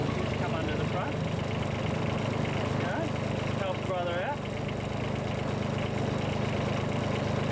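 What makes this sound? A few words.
angle grinder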